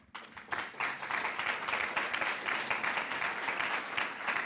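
Audience applauding, a dense patter of clapping that starts just after the opening and fills out about a second in, then carries on steadily.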